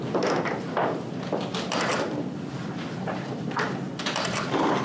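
A run of short clicks and knocks from handling, several of them in quick clusters, heard in a small, quiet room.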